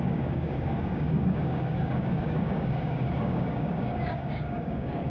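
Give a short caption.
Athens metro train running through a tunnel, heard from inside the carriage: a steady, loud rumble of wheels on rails.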